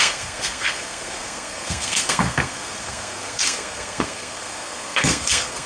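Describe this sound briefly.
A cat jumping and pouncing on a wooden floor: irregular thumps of paws landing, with lighter clicks and brief swishing rustles in between.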